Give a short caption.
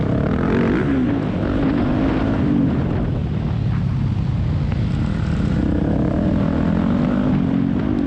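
Yamaha YZ450F single-cylinder four-stroke engine racing under full load, its revs climbing and dropping over and over through gear changes and corners, with steady wind rush over the camera microphone.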